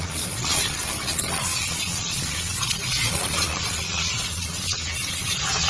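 Kitchen tap running into a pot of boiled fumbwa (wild spinach) leaves in a stainless-steel sink. The water fills the pot while the cooked leaves are rinsed by hand under the stream.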